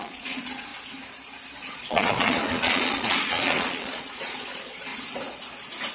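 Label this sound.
bone crusher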